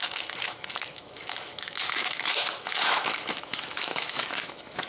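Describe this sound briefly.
Foil wrapper of a trading-card pack crinkling and tearing as it is ripped open by hand.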